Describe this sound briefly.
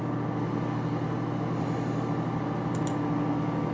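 Steady low hum of running computer equipment.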